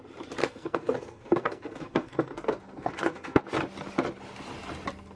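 Cardboard toy box with a clear plastic window being handled and opened: a quick, irregular run of crinkles, taps and scrapes that dies down near the end.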